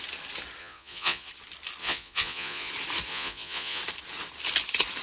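Packaging being unwrapped by hand: irregular crinkling and rustling of wrapping material, with a few sharper rips or cracks.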